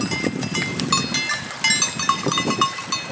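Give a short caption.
Small bells on grazing goats' collars clinking over and over at an uneven pace, over low rustling and tearing of grass close by.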